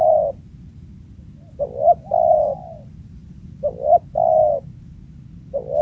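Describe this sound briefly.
Spotted dove (tekukur) cooing.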